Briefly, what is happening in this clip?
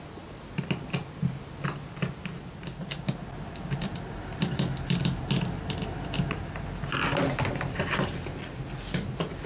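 Irregular small clicks, taps and rustles from hands handling a small circuit board, a plastic battery box and wires on a workbench.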